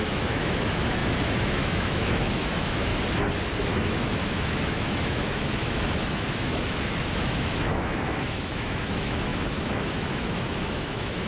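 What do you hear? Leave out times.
Steady wind roar on the microphone of a motorcycle at highway speed. Under it the 2018 Honda CBR1000RR's inline-four engine is faint.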